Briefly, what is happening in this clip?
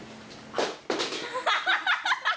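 A few light hand claps.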